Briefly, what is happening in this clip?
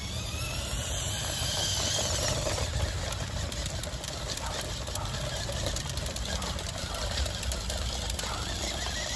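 LEGO Technic RC car's electric motors and CVT gear train whining as it drives at full power, the pitch rising and falling again and again as the transmission shifts ratio.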